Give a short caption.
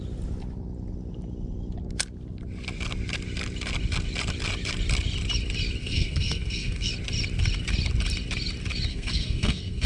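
Daiwa Crossfire LT 1000 spinning reel being cranked to retrieve a cast lure.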